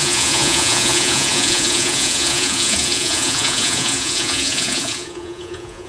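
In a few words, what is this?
water faucet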